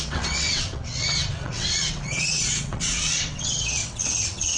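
Repeated high-pitched distress squeals, about two to three a second, from a small animal that a cat has just caught.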